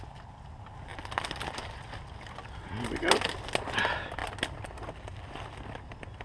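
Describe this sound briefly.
Twigs snapping and branches crackling and scraping as a person pushes on foot through dense, dry woodland undergrowth: irregular sharp cracks with bursts of rustling.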